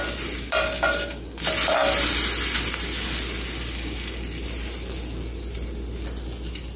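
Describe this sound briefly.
Vegetable skewers sizzling on a hot ridged grill pan, with a series of sharp clinks and taps as metal tongs knock against the pan and the plate while the skewers are lifted off.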